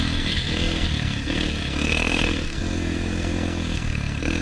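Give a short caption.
Dirt bike engine running under way, its pitch rising and falling again and again as the rider accelerates and eases off.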